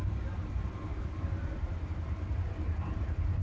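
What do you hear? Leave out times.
Low, uneven rumble of an Amtrak passenger train's cars rolling slowly past, with the train seemingly coming to a stand.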